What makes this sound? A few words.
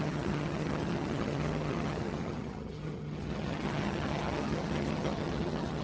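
flowing water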